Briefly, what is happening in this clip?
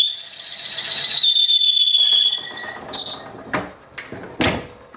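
Drill bit boring into an ash blank spinning on a wood lathe, fed from the tailstock.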